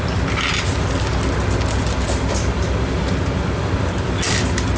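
A steady low rumble from the diesel train waiting at the station. Two short rattles, about half a second in and near the end, come from the chained commemorative stamp being handled.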